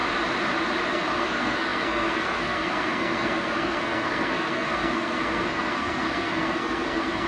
Boil water (Electric kettle)
The water boil in the electric kettle.
water, Bubble, Boil